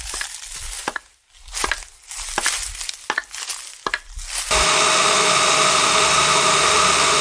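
Footsteps crunching through dry leaf litter and twigs, with irregular cracks and rustles over a low rumble. About four and a half seconds in, a steady, louder burst of harsh static noise takes over for about three seconds, and then the crunching resumes.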